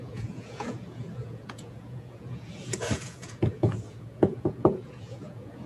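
Scattered clicks and knocks of objects being handled at a desk, with a short rustle about three seconds in and a cluster of sharp knocks a second later, over a low steady hum.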